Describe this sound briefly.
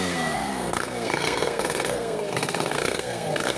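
Stihl two-stroke chainsaw cutting through a mahogany log. Its engine runs hard and steadily, with the pitch sagging and recovering several times as the chain loads up in the wood.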